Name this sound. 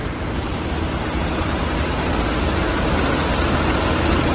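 tractor engine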